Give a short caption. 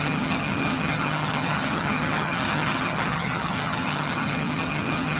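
Steady jet aircraft noise from a cargo jet in flight: engine and airflow noise with a low hum and a faint higher whine running through it.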